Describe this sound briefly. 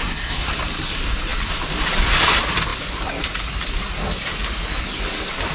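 Rustling and scraping of a climber moving over rock and through shrubs.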